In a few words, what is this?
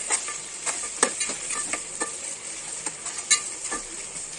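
frying food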